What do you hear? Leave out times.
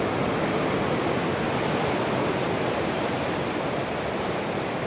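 Ocean surf breaking and washing up a sandy beach.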